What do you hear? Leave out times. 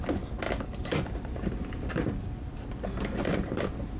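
Scattered clicks, taps and short scrapes of a pedalboard's power cable and barrel connector being handled and pushed into place.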